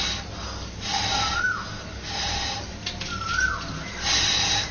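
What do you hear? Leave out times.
A person breathing hard in about five short, noisy breaths, with two short squeaks in between and a steady low hum underneath.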